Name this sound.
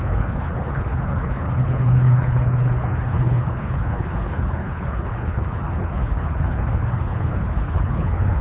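ambience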